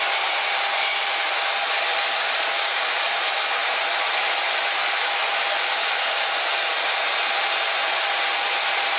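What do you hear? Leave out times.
Portable band saw running steadily with its blade cutting a small hand-held part: a loud, even rasping hiss with a steady whine underneath.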